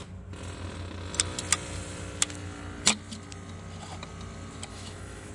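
A few sharp clicks and knocks from handling a tube of roof sealant and tools on the metal roof flashing, over a steady low hum. A droning hum with several pitches swells and fades in the middle, like a passing vehicle's engine.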